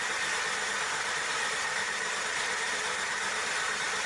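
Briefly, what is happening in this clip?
Jeep Wrangler engine being turned over by its starter motor without firing, a steady mechanical whirring that starts abruptly. The engine is cranked only to push oil through the newly fitted turbocharger so that it is lubricated before the first start.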